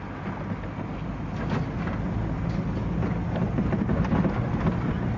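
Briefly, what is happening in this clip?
Toyota Landcruiser HJ75 ute's six-cylinder diesel engine running as it drives along a wet dirt track, heard from inside the cab.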